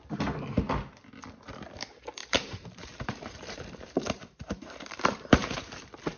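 Clear plastic shrink-wrap crinkling and crackling as it is pulled off a cardboard trading-card box, with a few sharper crackles along the way.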